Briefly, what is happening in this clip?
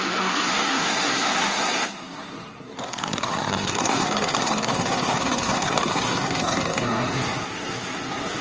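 Supercharged engine of a pulling truck running at high revs under full load as it drags a weight sled, its pitch wavering and slowly climbing.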